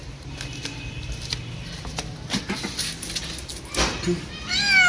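Calico cat giving a single drawn-out meow, about a second long, a little past halfway through, over a steady low hum. A couple of sharp clicks come just before it.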